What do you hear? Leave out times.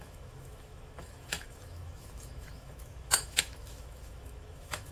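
A metal spoon stirring a thick semolina, curd and chopped-vegetable batter in a glass bowl.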